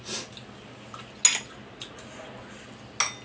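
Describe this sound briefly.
Metal fork and spoon clinking against a ceramic bowl of soup: about five sharp clinks.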